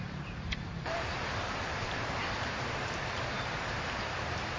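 Steady hiss of rain falling, starting abruptly about a second in. Before it there is a quieter low hum with a single click.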